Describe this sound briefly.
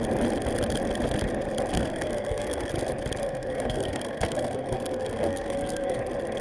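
Loud, steady wind buffeting on the microphone and tyre rumble from a bicycle rolling over cracked, patched asphalt.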